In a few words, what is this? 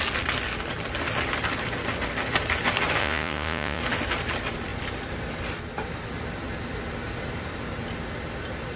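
plastic bag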